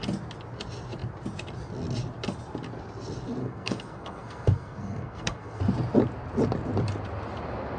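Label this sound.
cable connector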